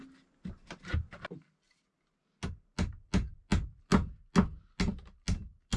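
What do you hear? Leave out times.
Wooden knocks and thuds from logs being handled and fitted into a bed frame.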